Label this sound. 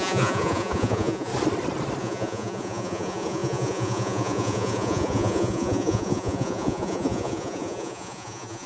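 car engine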